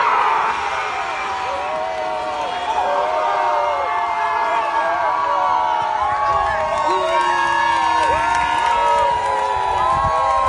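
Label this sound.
cheering players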